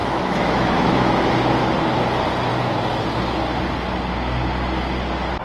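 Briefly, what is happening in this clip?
Heavy trucks in city traffic.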